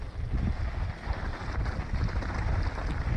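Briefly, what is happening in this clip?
Wind buffeting an action camera's microphone while riding downhill on a mountain bike, with the tyres crunching over loose gravel and a few sharp clicks and knocks from the bike.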